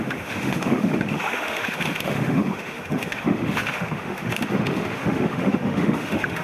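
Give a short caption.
Leather sneakers stepping and sloshing through shallow seawater over rock.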